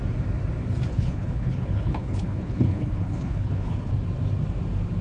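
Steady low rumble of background noise, with a few faint clicks over it.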